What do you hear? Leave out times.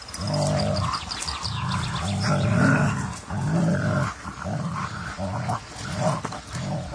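Dobermans growling in a tug over a long branch they both hold.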